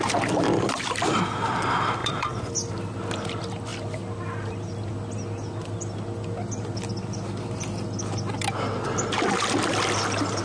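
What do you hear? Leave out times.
A hooked bass splashing and thrashing at the water's surface beside the boat in several bursts.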